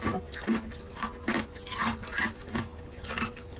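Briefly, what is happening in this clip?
Thin ice crackling and crunching close to the microphone as it is bitten and snapped apart by hand, in many quick, irregular cracks.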